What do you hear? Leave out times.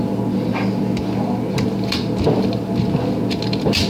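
A knife tapping and scraping on a foil-lined baking tray as ketchup glaze is spread over a meatloaf: scattered light clicks and knocks.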